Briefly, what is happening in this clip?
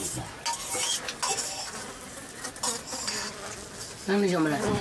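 Light clinks and scrapes of fingers and spoons on stainless-steel plates while eating rice.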